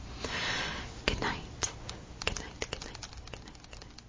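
Fingertips and nails tapping lightly on a tablet's glass touchscreen: a quick, irregular series of soft clicks, after a faint breathy whisper about half a second in.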